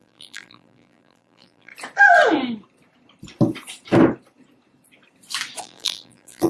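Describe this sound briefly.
Close-miked eating sounds from a taco salad: scattered wet chewing and crunching clicks.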